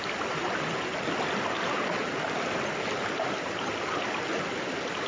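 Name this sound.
stream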